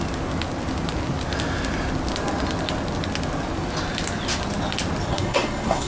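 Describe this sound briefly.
A raw brisket being lifted off a wooden cutting board and laid on the grate of a charcoal kettle grill: soft scattered clicks and crackles over a low steady hiss.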